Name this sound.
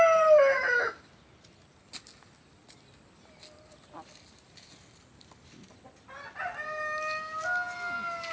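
rooster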